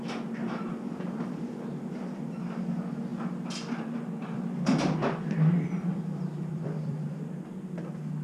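A few scattered knocks and clicks from moving through a house and handling things, over a steady low hum that stops a little before the end.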